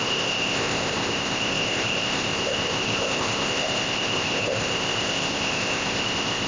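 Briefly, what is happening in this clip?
Crickets singing in continuous trills: a strong, very high-pitched steady trill over a fainter, lower one.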